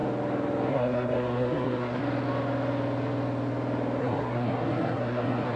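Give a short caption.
International Harvester farm tractor's diesel engine under full load, pulling the sled in a tractor pull. It runs at a steady, even pitch.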